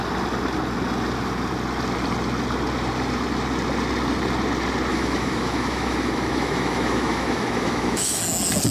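A passing motorboat's engine drones steadily in the distance over light wind and water noise. Near the end the drone gives way to a short spell of handling noise with one sharp click.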